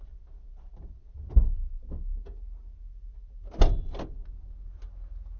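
Trunk lid of a 2001–2005 Honda Civic being shut and latched: a thump about one and a half seconds in, then another about three and a half seconds in followed at once by a lighter knock. The newly refitted trunk latch is being tested.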